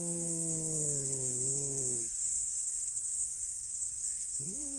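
Tabby stray cat growling: a long, low, drawn-out growl that ends about two seconds in, then a second growl near the end that rises and falls. It is a threat growl while being petted, aimed at a rival cat nearby. A steady high insect buzz runs underneath.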